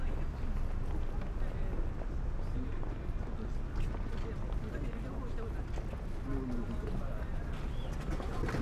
kojimachi, tokyo - lunch time
people walking around with lunch packages within white plastic bags
Chiyoda, Tokyo, Japan